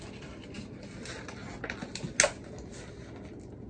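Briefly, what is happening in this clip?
Hands handling fresh thyme sprigs and a glass dish on a kitchen counter.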